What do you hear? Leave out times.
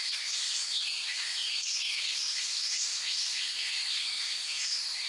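Several birds chirping and singing in fast trills over a steady high-pitched insect drone.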